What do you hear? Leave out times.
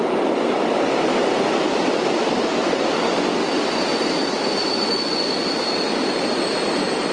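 A train running along the platform, its rumble slowly easing.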